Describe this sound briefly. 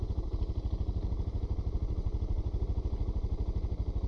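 Suzuki DR650's single-cylinder four-stroke engine running steadily at low revs, with an even, rapid chugging beat.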